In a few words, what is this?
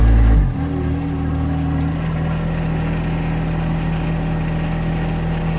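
tractor engine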